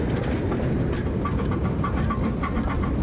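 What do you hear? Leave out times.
Small narrow-gauge steam locomotive working along with its train, with a continuous exhaust and running noise.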